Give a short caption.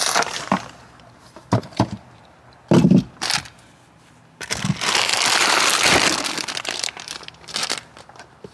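Bags and belongings being shoved and shifted around in a packed car trunk: irregular bursts of rustling handling noise with a few short knocks.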